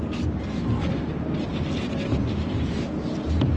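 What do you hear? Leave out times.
Wooden rolling pin rolling oat dough on a plastic cutting board: a steady rubbing.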